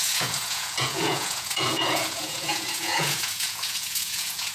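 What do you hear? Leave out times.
Vegetable-topped dosa sizzling in butter in the pan, with frequent scrapes and taps of a spatula pressing the topping down and a few louder clacks.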